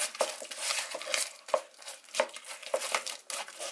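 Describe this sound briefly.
A metal utensil beating a soft butter, sugar and egg mixture in a plastic bowl, with quick, irregular squelching strokes and clicks against the bowl.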